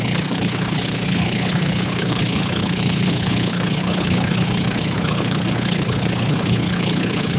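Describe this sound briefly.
Motorized outrigger boat (bangka) engine running steadily, a loud low drone.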